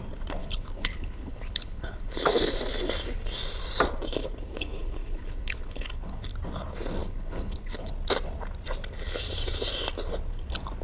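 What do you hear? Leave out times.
Biting into and chewing saucy pieces of butter chicken held in the hands, with many short mouth clicks throughout and a few louder crunchy bites.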